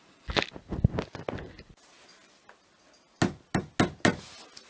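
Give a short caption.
Hammer tapping small nails into the hardboard back panel of a flat-pack chest of drawers. A few scattered knocks come first.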